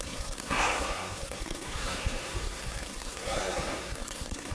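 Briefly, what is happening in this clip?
A man breathing hard through his open mouth.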